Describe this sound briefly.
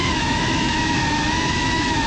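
Cinelog 35 cinewhoop FPV drone's brushless motors and ducted propellers whining steadily in flight, heard from on board. The pitch wavers slightly with throttle.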